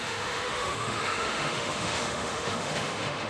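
Electric truck driving away: a faint motor whine rising in pitch as the converted Isuzu chassis-cab accelerates, over a low rumble.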